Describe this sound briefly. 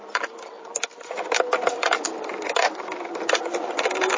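Irregular metal clicks, clinks and scrapes as a rusty rifle is taken apart by hand: pliers working corroded screws, and small screws, washers and steel parts knocking against each other and being set down.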